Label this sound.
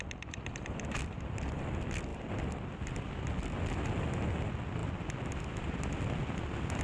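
wind noise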